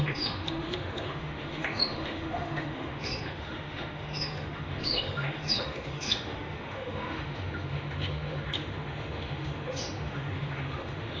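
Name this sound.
prinia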